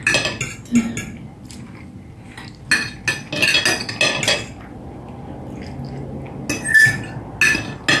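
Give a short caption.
Knives and forks clinking and scraping on dinner plates as people eat: irregular sharp clinks, often several in quick succession.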